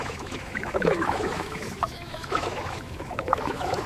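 Kayak paddle strokes in water: the blade dipping, splashing and dripping in irregular strokes, with gurgling around the hull.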